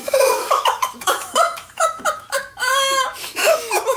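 People laughing in a quick string of short bursts.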